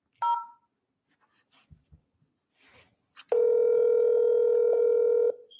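Telephone line heard over the call: a short keypad beep about half a second in, then one steady two-second ringback ring as the call is put through to an extension.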